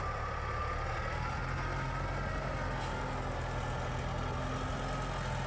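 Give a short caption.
Tractor diesel engine working under load as it pulls a mounted disc plough through hard ground, its pitch wavering as the load changes. A few louder knocks and scrapes come from the plough discs striking clods and roots.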